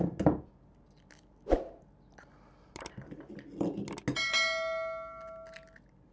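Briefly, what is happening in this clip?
Raw eggs being cracked on the rim of a bowl.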